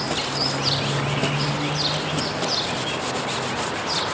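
A lemon half coated in baking soda rubbed back and forth over a cloudy plastic headlight lens, making a steady scrubbing sound. Small birds chirp repeatedly in the background.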